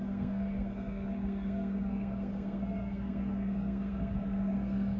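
Steady machine hum from a running motor, one even tone with a low rumble beneath it.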